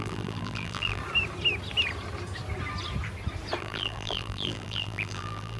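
Ducklings peeping. There is a run of short, high, downward-curving peeps about half a second in, then another run near the middle, over a low steady hum.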